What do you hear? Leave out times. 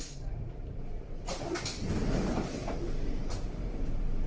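A3L71 U-Bahn train heard from inside the car: a steady low rumble.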